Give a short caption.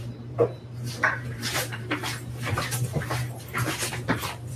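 A quick, irregular patter of light clicks and taps: a labradoodle puppy's claws on a hardwood floor, mixed with footsteps.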